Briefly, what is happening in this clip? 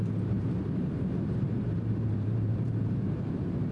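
Cabin noise inside a Boeing 767-300 airliner taxiing.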